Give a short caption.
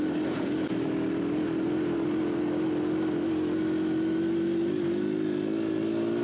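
Aveta Ranger Cub Cross 115 motorcycle's 115cc single-cylinder four-stroke engine running at steady revs while being ridden.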